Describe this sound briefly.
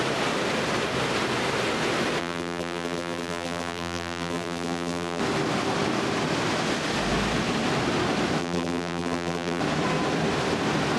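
Muddy floodwater pouring over a concrete wall in a steady, loud rush.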